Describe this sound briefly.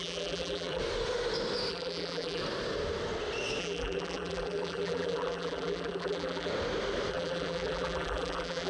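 Electric go-karts running flat out on an indoor track: a steady motor whine that wavers up and down with speed, with repeated short tyre squeals through the corners.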